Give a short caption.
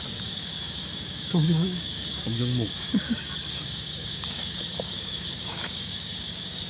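A steady, high-pitched drone of insects chirring without a break.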